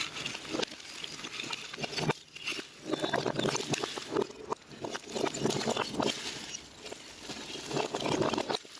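Bricks of a crumbling old garden wall being pushed over by hand, tumbling and clattering onto a heap of broken bricks in a run of knocks and crashes. The wall's bricks are in poor, unstable condition and come away without tools.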